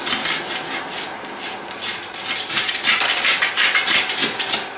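Light metallic clicks and ticks from a Quangsheng No.62 low angle jack plane being set by hand at its blade adjustment, growing busier after about halfway. A single sharper knock comes near the end.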